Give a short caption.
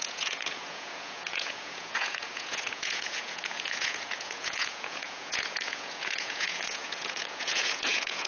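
Clear plastic packaging bag crinkling in irregular bursts as hands handle it and slip a bar of handmade soap inside.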